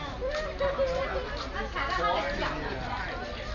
tuman, Keelung - Playing in the water
The pool area, Children play in the water, Sony PCM D50
基隆市 (Keelung City), 中華民國, 24 June 2012, ~14:00